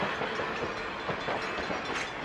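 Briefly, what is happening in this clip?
Passenger coaches rolling past close by, wheels clicking over the rail joints over a continuous rumble.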